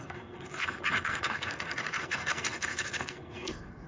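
Scissors cutting through a sheet of paper in a quick run of short snips, several a second. The snipping starts about a second in and stops just before the end.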